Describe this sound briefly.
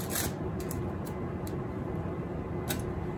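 Aluminium foil crinkling and rustling in short bursts as hands tuck enoki mushrooms into foil parcels, over a steady low hum.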